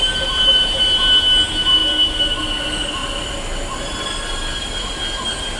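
Mangrove swamp ambience: cicadas droning steadily on a high, shrill tone, with softer calls pulsing several times a second beneath them.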